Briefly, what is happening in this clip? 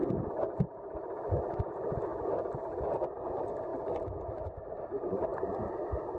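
Muffled underwater sound picked up by a submerged camera: a steady rushing noise of water.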